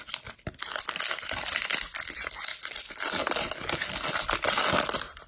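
Foil wrapper of a Topps Chrome baseball card pack being torn open and crinkled by hand as the cards are pulled out, a dense crackle that is loudest near the end.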